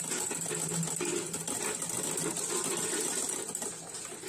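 Wire whisk beating eggs by hand in a bowl, rattling rapidly and steadily against the bowl's sides, with a sharper knock near the end.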